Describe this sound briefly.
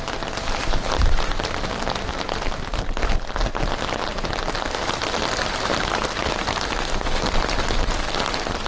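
Light rain falling on garden plants and wet stone paving.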